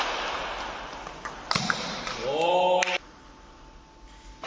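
Table tennis hall sounds: clapping dying away, a few sharp clicks of the ball, then a loud shout about two and a half seconds in. The sound then cuts off abruptly to a quiet spell with a faint steady tone, and the hall noise comes back near the end.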